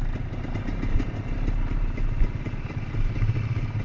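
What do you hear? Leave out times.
KTM 250 EXC two-stroke enduro bike's engine running under load at low revs on a rutted dirt climb.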